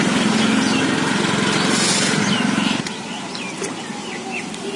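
A small engine running steadily, cutting out about three seconds in; after it, birds chirping.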